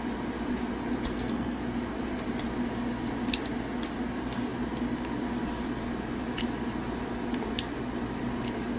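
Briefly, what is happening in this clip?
Small plastic clicks and ticks as the jointed parts of a 52Toys BeastBox BB-38 Gunpowder transforming figure are folded and the leg tabs worked toward their slots.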